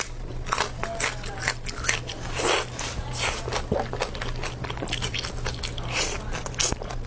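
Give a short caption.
Close-miked eating: bites, crunches and wet chewing of lettuce leaves and braised pork, as many irregular crunching clicks.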